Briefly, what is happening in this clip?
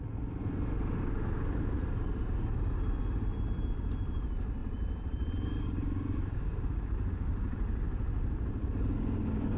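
Honda XRE300's single-cylinder engine running at low speed as the bike crawls through dense traffic, with the engines and tyres of trucks and cars close alongside.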